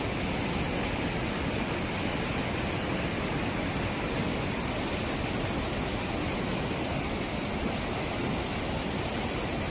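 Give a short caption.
Steady rush of whitewater tumbling between boulders.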